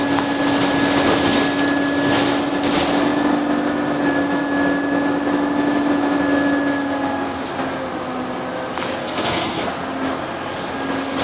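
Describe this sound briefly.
Inside a moving Alexander Dennis Enviro200 single-deck bus.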